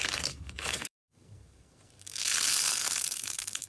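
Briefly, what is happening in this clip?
Hands squeezing slime.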